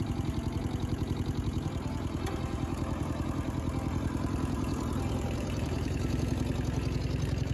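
Kubota compact tractor's diesel engine running steadily under load as it pulls a plow through the potato row, with a fast, even chugging pulse.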